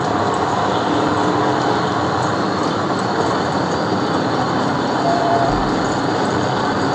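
Steady road and wind noise inside a Dodge police cruiser running at around 100 mph and gaining speed.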